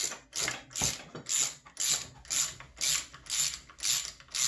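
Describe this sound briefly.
Socket ratchet clicking as it turns the bolt in a snowmobile's primary clutch: a few separate strokes.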